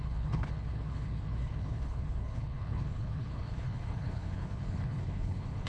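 Steady drone of a Western Star semi truck's diesel engine and road noise, heard inside the cab while cruising on the highway. There is a faint click about half a second in and another near the end.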